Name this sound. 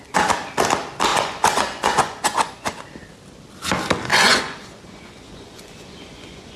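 knife chopping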